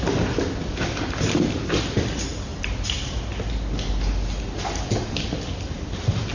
La Friche - Spatioport / Tentative - Simka 2 - Plastic
Rheims, France, December 2011